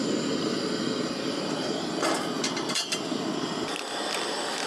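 Two-burner propane camp stove burner, just lit, running with a steady hiss, with a few sharp clicks and knocks from utensils and cookware.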